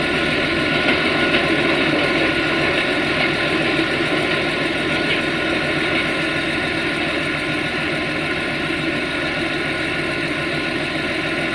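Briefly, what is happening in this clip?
Diesel-hauled passenger train pulling away, its locomotive's diesel engine running steadily under the rumble of the train.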